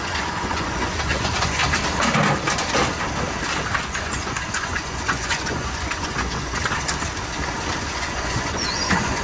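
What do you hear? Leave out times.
Workboat engine running at idle with a steady low drone, overlaid by repeated clanks and rattles of wire crab pots being handled and knocked against the boat.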